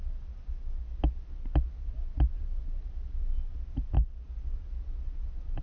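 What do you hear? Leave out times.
Bicycle rolling over brick pavers, heard through a bike-mounted camera: a steady low rumble of wind and road, broken by about eleven sharp, irregular clicks and knocks.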